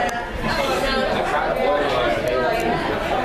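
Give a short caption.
Crowd chatter: several people talking over one another at once, with no single voice clear enough to make out words.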